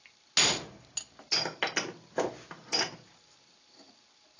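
A single heavy hammer blow on a steel sleeve about half a second in, with a short metallic ring, driving the transfer screws' points into a steel index plate blank to mark its hole positions. Several lighter metal clinks follow as the sleeve and plate are handled.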